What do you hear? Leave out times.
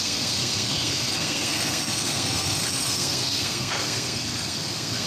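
Steady hissing machine noise with a low hum from a running high-frequency wood-panel assembly press, with a few sharp knocks.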